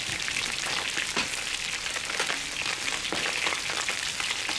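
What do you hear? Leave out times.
Fish pieces frying in oil in a wok: a steady sizzling crackle with many small pops and a few sharper ones.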